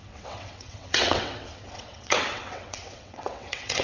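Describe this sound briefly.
Handling of a shrink-wrapped pack of small milk cartons on a cardboard case: plastic wrap crinkling and crackling as it is pulled open, with a few sharp taps.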